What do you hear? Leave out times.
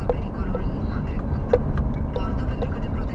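Steady low rumble of a car's road and engine noise heard from inside the cabin while driving.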